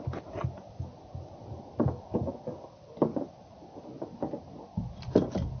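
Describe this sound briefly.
Irregular knocks, taps and thumps scattered throughout.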